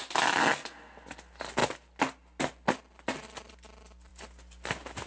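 Bubble wrap around a large parcel crinkling and crackling as hands pull and tear at it. A burst of rustling comes in the first second, then scattered sharp clicks.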